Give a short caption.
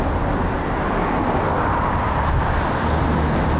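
Road traffic: cars passing close by one after another on a multi-lane road, tyre and engine noise swelling and fading as each goes past.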